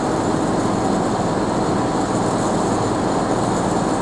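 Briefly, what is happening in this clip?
Heavy diesel engines running steadily, a continuous deep drone that holds the same pitch throughout.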